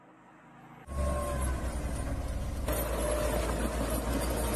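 Tractor engine running as it drives a snowplow blade through deep snow: a low, steady drone under a loud rushing noise. It cuts in suddenly about a second in.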